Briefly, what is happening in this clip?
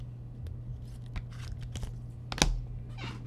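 Trading cards and card packaging handled on a table: faint scattered rustles and light taps.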